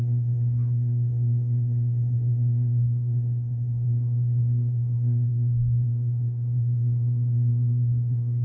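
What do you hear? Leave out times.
Cabin drone of a high-wing turboprop airliner in its climb after takeoff: a loud, steady low propeller hum with a fainter hum an octave above it, over the rush of air and a thin high whine.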